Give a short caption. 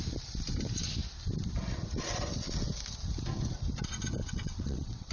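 Hamburger patties sizzling on a gas grill, with a metal spatula scraping and clicking against the grate as the burgers are lifted off, about eight sharp scrapes.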